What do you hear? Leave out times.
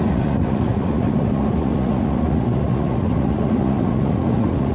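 Meitetsu electric commuter train pulling into the station.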